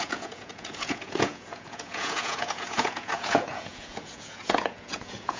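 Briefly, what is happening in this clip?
Cardboard game box and cards being handled on a table: an irregular run of taps, clicks and rustles.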